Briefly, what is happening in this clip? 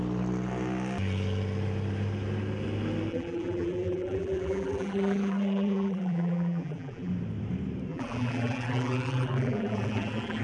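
Engines of vintage racing cars running as the cars drive past one after another, revs rising and falling.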